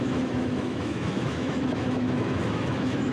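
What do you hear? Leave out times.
Freight train tank cars rolling past at close range: a loud, steady noise of steel wheels on rail with a regular clacking.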